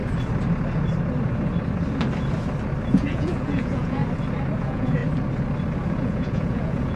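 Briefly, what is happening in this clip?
Volvo D7C six-cylinder diesel engine of a Volvo B7L bus, heard from inside the passenger saloon.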